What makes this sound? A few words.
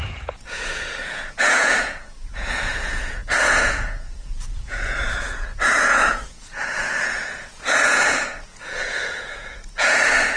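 breathing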